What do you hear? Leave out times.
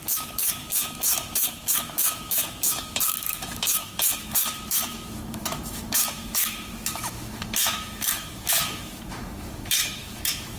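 A small hand ratchet clicking as it tightens a worm-drive hose clamp on the exhaust.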